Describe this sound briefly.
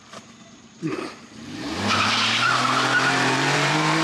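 Japanese kei mini truck's small engine easing off.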